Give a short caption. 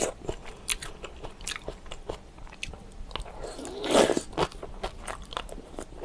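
A person eating close to the microphone: crunchy bites and wet chewing of spicy jjamppong noodles and vegetables.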